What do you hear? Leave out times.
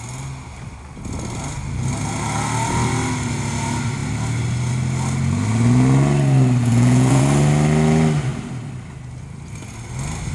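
1994 Ford Explorer's 4.0-litre V6 on its stock exhaust revving hard while the SUV is stuck in mud.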